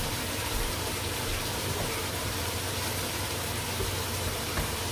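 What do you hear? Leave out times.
Sauce frying steadily in a pan.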